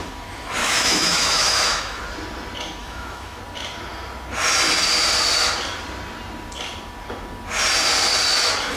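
A man breathing out hard three times, about three seconds apart, one long exhalation with each pull of a chest-supported cable row.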